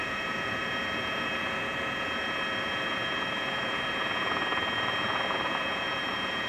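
A steady hum and hiss with several steady high-pitched tones, swelling slightly around the middle; no firework bangs stand out.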